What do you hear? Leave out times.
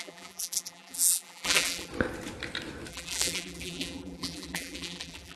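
Dense, rapid clicking and clinking of metal and plastic parts as a flat-screen TV is taken apart.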